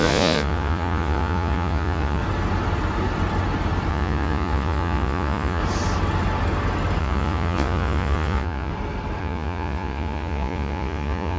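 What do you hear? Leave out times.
Combine's diesel engine running steadily, a low, even rumble.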